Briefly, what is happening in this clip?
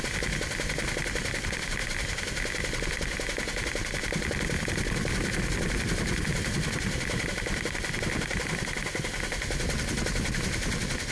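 Helicopter in flight heard from inside the cabin.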